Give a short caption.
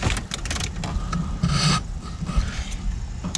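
Handling noise of fitting a replacement door speaker: scattered plastic clicks and rubbing as its wiring plug is pushed into the door harness and the speaker is brought up to its mounting bracket.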